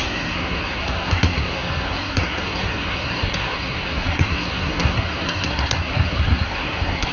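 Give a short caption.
Scattered light clicks of typing on a computer keyboard, irregular and sparse, over a faint steady hiss.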